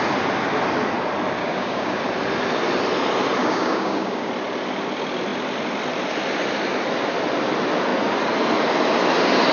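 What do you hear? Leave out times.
City traffic: steady tyre and road noise from cars driving along a busy street.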